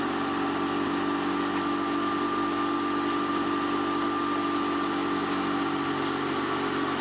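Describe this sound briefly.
Tractor-driven wheat thresher running steadily: the tractor engine under constant load with the threshing drum and fan whirring, and a steady high whine over it.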